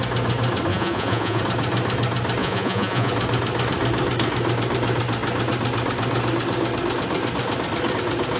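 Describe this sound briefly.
1966 Philco Flex-A-Wash washing machine running.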